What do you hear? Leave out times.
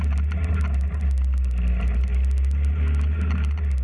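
Trailmaster 150 XRX go-kart's GY6 150cc engine running under way on an off-road trail.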